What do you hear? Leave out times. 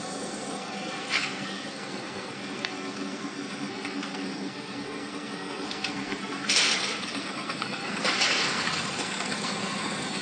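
Vertical milling machine running steadily, its spindle turning a cutter into a clamped metal plate under coolant, a constant hum and whine of motor and cut. A few short sharp clicks or knocks cut through.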